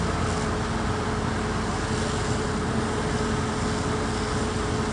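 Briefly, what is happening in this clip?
Fire engine's motor running steadily, a constant hum over an even rumble and hiss.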